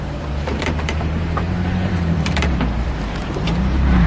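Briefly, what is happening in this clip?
Car engine running and drawing nearer, getting louder, its pitch sliding up and down as it changes speed.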